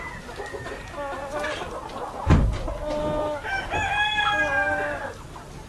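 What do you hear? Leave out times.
Light Brahma chickens in a flock clucking, with roosters crowing.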